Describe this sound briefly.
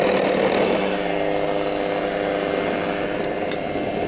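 Electric hand mixer running steadily at low speed, its beaters churning flour into a stiff, crumbly dough in a glass bowl.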